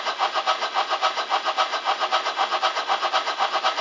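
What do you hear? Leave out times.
DCC sound decoder in a Trix model of DB class 01 steam locomotive 01 118 playing steam exhaust chuffs through the model's small speaker.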